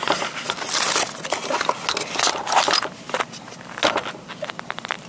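Camera handling noise as the camera is repositioned: irregular knocks, taps and rustling close to the microphone, the sharpest knocks about two and a half and three seconds in, thinning out near the end.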